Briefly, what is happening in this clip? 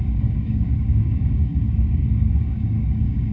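Steady low rumble inside the cabin of a Boeing 777-200 airliner in flight on its descent: engine and airflow noise, even and unchanging.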